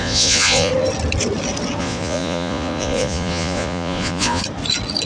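Dry red sand-cement block crushed and crumbled by hand on a concrete floor: gritty crunching with scattered crackles as grains and small lumps break off, a cluster about half a second in and more near the end.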